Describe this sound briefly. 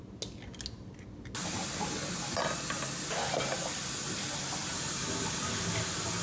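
Eggs frying in a non-stick pan.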